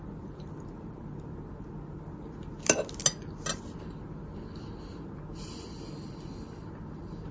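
A metal fork clinking against a plate three times in quick succession about three seconds in, over a low steady hum.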